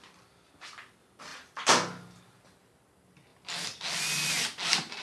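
A power screwdriver runs for about a second near the end, its motor pitch rising and falling, driving a screw back in to hold the washing machine drum's counterweight. A sharp clack comes about two seconds in.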